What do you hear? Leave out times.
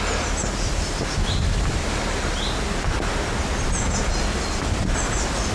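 Small birds singing in woodland.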